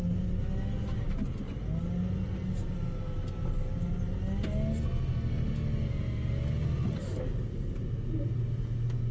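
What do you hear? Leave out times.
Volvo L60H wheel loader's diesel engine running under load, heard from the cab.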